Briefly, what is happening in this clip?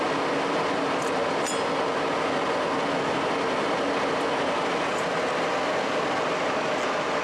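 Samstar 40 x 160 engine lathe running under power, its geared headstock turning the spindle at 600 RPM with the feed shaft engaged: a loud, steady mechanical running sound.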